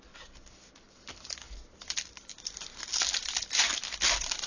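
Foil wrapper of a trading-card pack crinkling and tearing as it is ripped open: a few light crackles at first, then a dense flurry of crinkling over the last few seconds, loudest just before the end.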